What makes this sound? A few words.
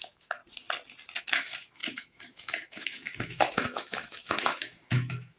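soap handling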